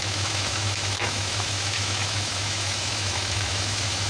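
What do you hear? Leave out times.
A steady low hum, with chicken gizzards sizzling quietly in a wok and a few faint clicks.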